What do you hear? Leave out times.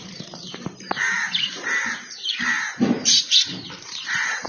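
Caged zebra finches giving short, scattered chirps, mixed with brief wing flutters and clicks as they hop and flap about the cage.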